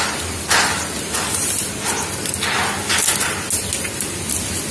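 Flat plastic basket wire rustling and scraping in short swishes as strands are pulled through the weave, with a sharp click a little past halfway and a couple of smaller ticks after it, over a faint steady low hum.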